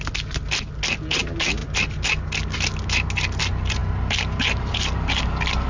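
A knife blade scraping the scales off a large carp on a wooden chopping block, in quick rhythmic strokes of about four or five a second.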